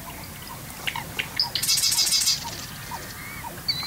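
Marsh wren singing: a few short introductory notes, then a loud, fast rattling buzz lasting about half a second around the middle.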